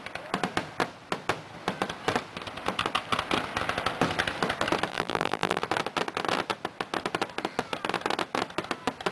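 Aerial fireworks shells bursting in a rapid barrage of many sharp bangs a second with no let-up.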